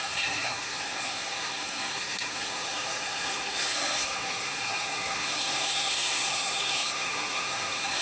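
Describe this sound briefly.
Wood lathe running with a steady hum while a carbide turning tool cuts into the spinning bowl blank in about six passes, each cut swelling into a hiss and fading again.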